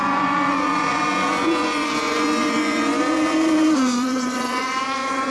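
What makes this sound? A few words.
RC boat engine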